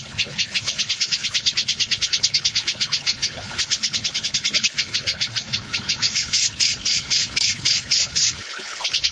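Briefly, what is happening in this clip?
Grey-cheeked bulbul (cucak jenggot) chattering in fast, rapid-fire trills almost without pause, with two brief breaks. Beneath it runs a steady water sound. The track is a bird-training recording meant to be played to caged songbirds.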